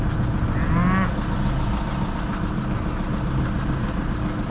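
Steady low rumble of wind on the microphone, with one short call from a young cow about half a second in, rising then falling in pitch.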